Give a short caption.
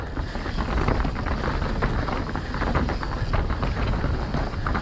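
Mountain bike ridden hard down a rough trail: wind on the microphone, tyres rolling over the ground, and the bike rattling with frequent knocks and clatters.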